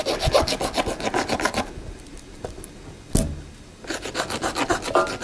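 Steel knife blade scraped crosswise over dry wood in quick rasping strokes, shaving fine tinder scrapings. The strokes stop about two seconds in, a single sharp knock follows, and the scraping starts again near the end.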